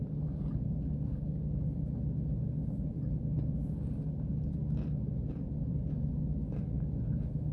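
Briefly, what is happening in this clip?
A steady low rumble throughout, with faint, scattered clicks of chewing on boiled cornstarch chunks over it.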